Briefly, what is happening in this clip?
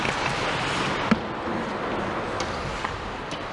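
Pickup ice hockey: skate blades scraping and carving the ice, with sharp clacks of sticks and puck now and then.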